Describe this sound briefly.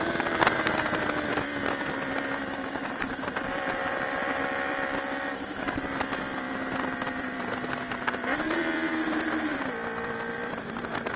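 Honda VFR motorcycle's V4 engine under way.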